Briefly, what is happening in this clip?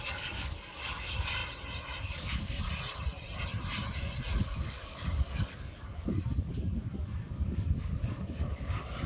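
Radio-controlled model jet flying overhead with a steady high-pitched whine.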